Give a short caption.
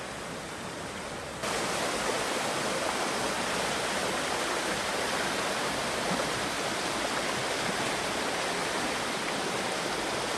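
Hirose River water rushing over shallow rapids: a steady hiss of whitewater.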